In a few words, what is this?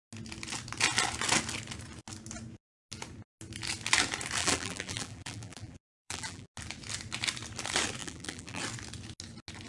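card pack wrapper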